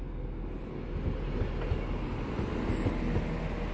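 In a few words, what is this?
train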